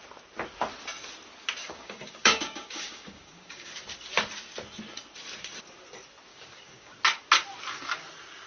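Dry brushwood and sticks rustling and clacking as they are handled and pushed into a clay cooking stove, with a few sharp knocks of wood and metal, including two close together near the end.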